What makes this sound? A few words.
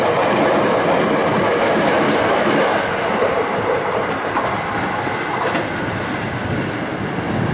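train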